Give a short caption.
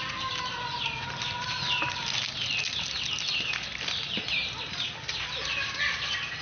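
Chickens: a constant rapid series of high, falling peeps, with lower clucking calls here and there.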